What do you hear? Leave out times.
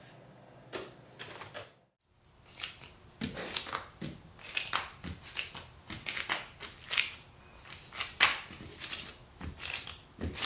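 Baked macaron shells being peeled off a baking sheet by gloved hands.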